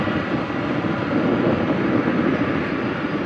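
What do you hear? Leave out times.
Boeing 747-400 freighter's four jet engines running at taxi power: a steady high whine over a broad rumble.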